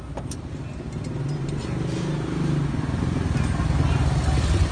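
A motorcycle engine running, with a fast, even pulse, growing louder toward the end. A sharp tap or two from a knife on a cutting board comes near the start.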